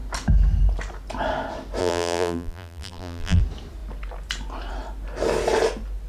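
Close-up eating sounds: slurping ginisang monggo (mung bean soup) off a wooden spoon at the start and again near the end, with chewing of crispy pork knuckle in between. A few dull thumps are also heard.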